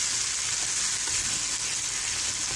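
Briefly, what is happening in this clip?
Beans in tomato sauce sizzling in a frying pan, with the occasional soft scrape of a wooden spatula stirring them.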